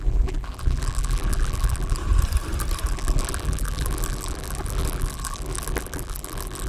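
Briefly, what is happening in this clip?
Fishing reel being cranked with a fine mechanical ticking while a hooked carp is played on a bent rod, under a steady low wind rumble on the microphone.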